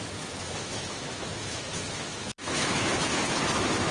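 Steady hiss of rushing water from a rocky forest stream. It cuts out for an instant about two and a half seconds in, then comes back louder.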